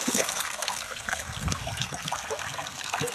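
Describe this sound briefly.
Shallow river water running and trickling, with scattered splashes as hands release a grayling back into the current.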